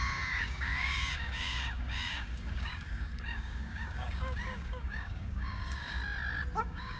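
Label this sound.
duck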